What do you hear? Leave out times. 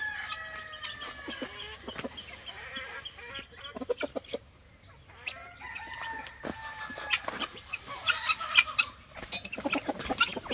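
Chicken flock.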